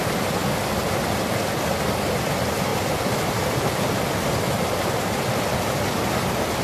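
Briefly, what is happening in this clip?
Mountain stream rushing over boulders in small cascades, a steady, unbroken rush of water.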